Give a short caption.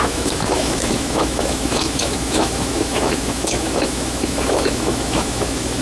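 A person chewing a large mouthful of raw flatfish sashimi wrapped in aged kimchi, close to the microphone: faint, irregular small clicks and crunches of chewing throughout.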